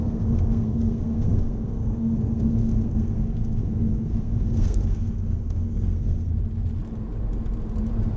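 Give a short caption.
Honda Odyssey RB3 minivan on the move: a steady low rumble of engine and tyres with a constant hum.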